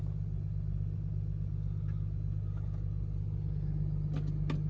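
Steady low drone of a running motor inside the tool truck, with two light clicks a little over four seconds in as a chrome deep socket is handled.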